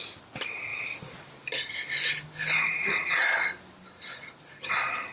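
Breathing and mouth sounds from a man signing without speaking: several short breathy puffs and hisses, the loudest about three and a half seconds in, with a faint hum of voice partway through.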